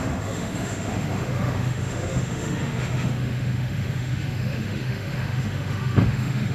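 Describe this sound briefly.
A vehicle engine idling with a steady low hum.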